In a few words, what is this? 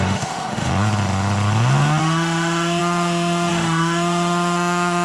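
chainsaw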